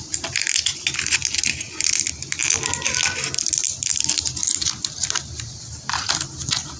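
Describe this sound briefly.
A plastic-and-foil tablet blister pack crackling and clicking as it is flexed and a tablet is pushed out through the foil backing. The crackles come thick and fast for most of the time.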